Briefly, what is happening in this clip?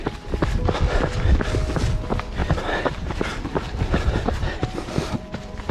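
A runner's trail shoes striking a muddy dirt path in a quick, steady rhythm of footfalls.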